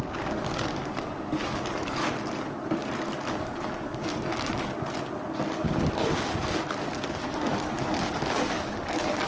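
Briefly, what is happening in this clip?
Thin plastic courier mailer bag crinkling and tearing as it is ripped open by hand, a dense run of crackles throughout.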